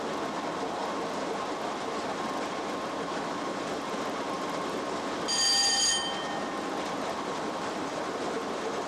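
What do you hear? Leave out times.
Steady running noise heard inside the cab of a Class 87 electric locomotive at speed: wheels on rail and rushing air, with a faint steady hum underneath.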